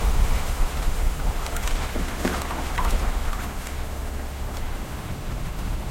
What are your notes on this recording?
Sound of the waves, Very hot weather, Zoom H6 XY